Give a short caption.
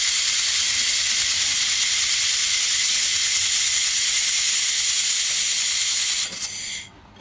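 Handheld 1500 W fiber laser welder running a continuous weld along a steel joint.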